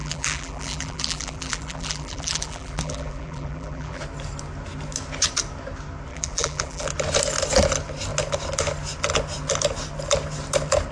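Scattered light clicks and taps of a small screwdriver working the screws loose on a plastic fin strap mount, and of the hard plastic mount and metal spring strap being handled. The clicks come thicker in the second half.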